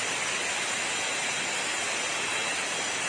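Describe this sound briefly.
Aircraft turbine engines running close by.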